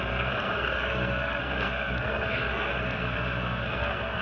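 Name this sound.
skid steer loader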